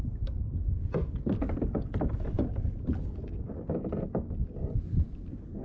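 Irregular knocks and thuds on a plastic fishing kayak over a steady low rumble of wind and water.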